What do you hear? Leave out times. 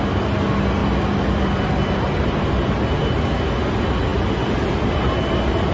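Escalator running: a steady mechanical rumble.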